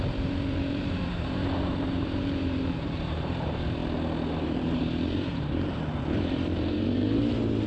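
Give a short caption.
2018 KTM 500 EXC-F's single-cylinder four-stroke engine running under way, revving up and down through the gears.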